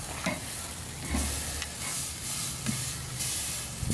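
T-bone steak sizzling on the grate of a charcoal kamado grill: a steady crackling hiss that swells and fades, with a few faint clicks.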